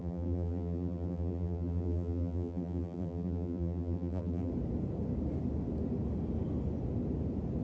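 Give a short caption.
Steady low rumble of an Intercity train's passenger coach, heard from inside the coach as the train pulls out of the station.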